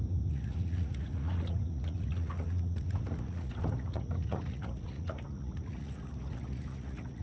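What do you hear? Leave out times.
Small fishing boat's motor running steadily with a low hum.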